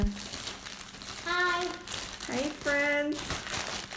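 Plastic bag crinkling and rustling as a bag of wooden clothespins is handled, with a short sharp knock at the very start.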